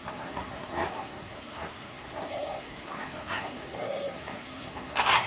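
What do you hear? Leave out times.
A flock of flamingos calling with repeated short, goose-like honks.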